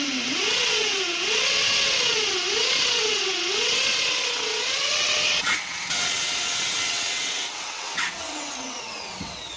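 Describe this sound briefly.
Electric hand drill boring holes into a wall.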